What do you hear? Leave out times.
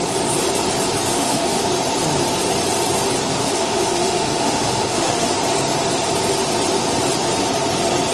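A 30W fiber laser marking machine running as it marks a silver plate.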